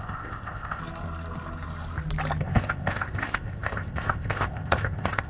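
Water running from a drinking-fountain spout into a steel dog bowl. From about two seconds in, a dog laps water from the bowl in quick, wet strokes, about four a second.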